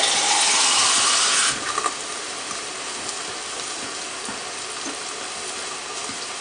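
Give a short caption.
Sausages and an egg frying under a glass lid in a pan on a gas burner: a steady sizzling hiss.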